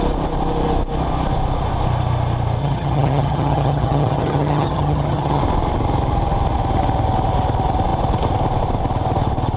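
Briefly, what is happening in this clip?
Motorcycle engine running steadily while riding, under a heavy rush of noise.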